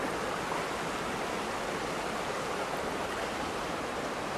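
Shallow rocky creek running steadily over stones: a constant, even sound of flowing water.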